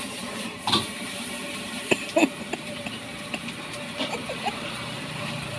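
Stir-frying in a large steel wok over a gas burner: a steady burner roar and sizzle, with a few sharp metal clanks of the spatula against the wok, about a second in and twice more around two seconds in.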